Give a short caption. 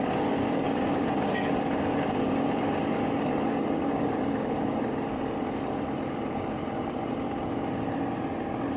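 Countertop electric blender running steadily, its blades churning frozen strawberry custard mixture into a smooth liquid. The sound eases slightly as it goes.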